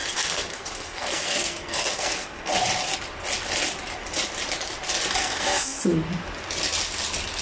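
Plastic packaging crinkling and rustling in quick irregular bursts as a wrapped ceramic mini wax warmer is pulled out and unwrapped, with a louder crackle about two-thirds of the way through.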